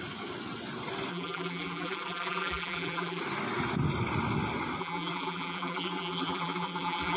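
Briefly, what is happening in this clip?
An 8 hp snowblower engine on a minibike, silenced by a Thrush Turbo car muffler, running quietly at a distance and getting louder as the bike comes back closer.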